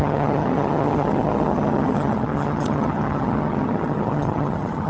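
Chef's knife slicing through a grilled chicken breast on a wooden cutting board, with a few light taps of the blade on the board, over a steady background hiss.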